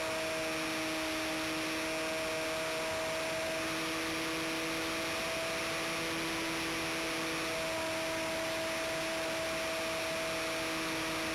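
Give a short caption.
Electric motor and propeller of an Aerobird Extreme RC plane running steadily in flight, picked up by the camera mounted on the plane: a loud, constant drone whose pitch wavers only slightly, over heavy wind rush.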